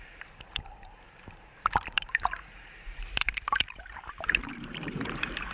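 Stream water sloshing and gurgling around the camera, with many sharp clicks and knocks. In the last second and a half a denser, lower churning as the camera is in bubbling white water.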